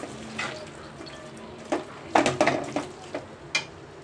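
Metal slotted spatula scraping and knocking against a hammered metal kadai as chopped vegetables are stirred into a thick masala, in a few separate strokes with the busiest stretch around the middle.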